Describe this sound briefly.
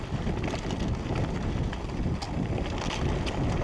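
Mountain bike rattling and clattering down a rough dirt singletrack: steady tyre noise on the dirt with many sharp knocks and clicks from the bike jolting over the bumps.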